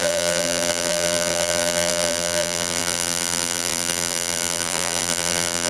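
Permanent-magnet DC servo motor running under a servo drive, making a steady whine with several higher tones. There is one short click about five seconds in.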